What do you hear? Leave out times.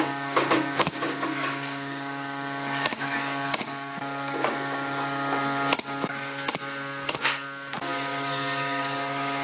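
Pneumatic brad nailer firing a string of sharp shots into pine strips, with wooden strips knocked into place, over the steady hum of an air compressor running.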